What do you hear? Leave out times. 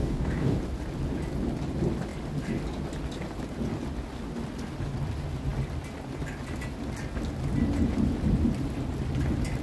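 Thunder rumbling over steady rain, with drops pattering and dripping.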